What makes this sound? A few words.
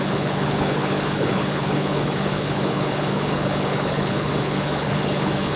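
room tone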